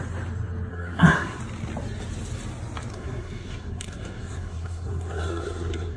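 A man's short grunt about a second in, then a few faint clicks of handling as a nut is held under the metal frame of a stroller wagon while a screw is fitted, over a steady low hum.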